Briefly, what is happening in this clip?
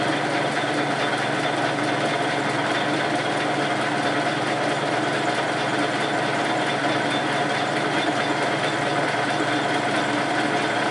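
Metal lathe running steadily with several held tones from its motor and gearing, while a tool bores out the centre hole of an aluminium wheel spacer adapter.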